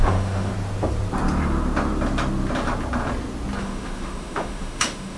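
Scattered light clicks and rustling from a lifting strap and a metal hook and carabiner being handled as a car seat is rigged to a hanging dial scale, over a faint steady hum.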